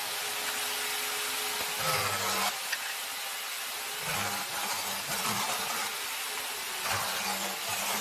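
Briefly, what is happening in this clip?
Electric jigsaw mounted in a homemade saw table, running steadily as its blade cuts 10 mm plywood blanks.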